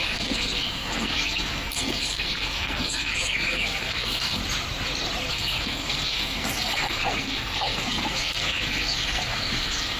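Many small birds chirping and chattering continuously in the background, with a single sharp click about two seconds in.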